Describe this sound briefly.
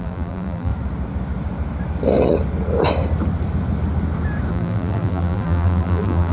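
Low rumble of an approaching diesel freight train, growing steadily louder as the locomotives draw closer.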